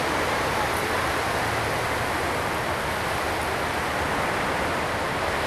沙崙海灘, New Taipei City - the waves
At the beach, the waves
Zoom H2n MS+XY
Tamsui District, New Taipei City, Taiwan